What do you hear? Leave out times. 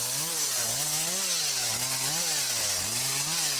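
Stihl MS 180 two-stroke chainsaw cutting through branches.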